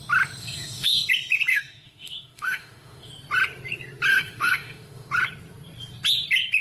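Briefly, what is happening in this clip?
Red-whiskered bulbul singing in repeated bursts of short, bright chirping and whistled phrases separated by brief pauses.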